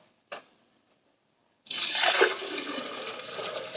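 Water pouring steadily into a plastic blender jar over hemp hearts, starting suddenly about two seconds in after a short tap.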